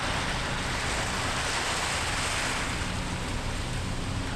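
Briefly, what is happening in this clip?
Small waves washing onto a sandy beach, with wind on the microphone.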